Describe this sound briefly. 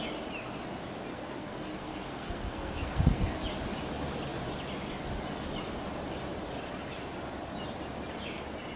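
Outdoor forest ambience.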